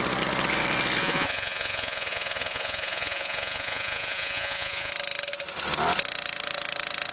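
Gas-powered post driver running at full throttle, rapidly hammering a steel T-post into the ground. The hammering starts abruptly, runs on steadily, and falters briefly about five and a half seconds in.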